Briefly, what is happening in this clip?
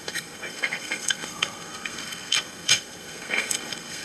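Light plastic clicks and taps as tweezers and fingertips press small parts onto an opened smartphone's circuit board.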